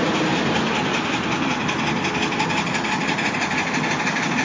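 Ride-on miniature railway train running along its track with a quick, even mechanical rattle.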